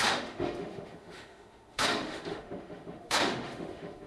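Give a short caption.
Four hard blows of a small sledgehammer on a big steel socket and bolt set against a front wheel bearing in its steering knuckle, driving the bearing out.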